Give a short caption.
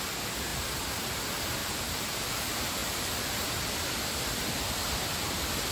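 Steady, loud roar of the Bad Gastein waterfall, water crashing down over rocks.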